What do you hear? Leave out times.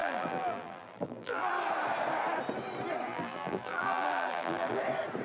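Pro wrestlers' strikes landing in the ring.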